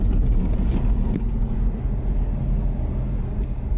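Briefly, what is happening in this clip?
Car driving on a gravel road: a steady low rumble of engine and tyres on gravel, with a few sharp ticks scattered through it.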